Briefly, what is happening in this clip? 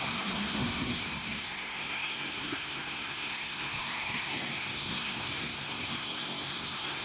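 Z-scale model train running along the layout track: the tiny locomotive motor gives a steady high-pitched whine with a hiss, its pitch wavering slightly.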